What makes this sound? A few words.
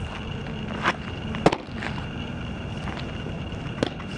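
catcher's mitt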